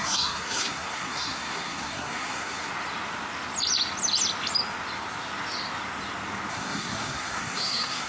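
A small bird chirping in short, high calls: two near the start, a quick run of several about three and a half seconds in, and single ones between, over a steady faint outdoor background.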